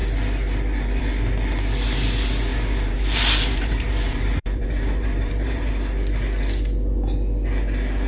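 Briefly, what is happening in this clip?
Sesame seeds pouring from a packet into a plastic blender cup.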